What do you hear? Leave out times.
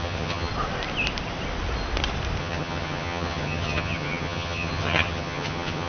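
Small birds chirping and calling over a steady outdoor background hum.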